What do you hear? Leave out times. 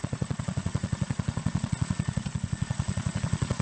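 MH-47 Chinook tandem-rotor helicopter hovering, its rotor blades beating in a rapid, even pulse.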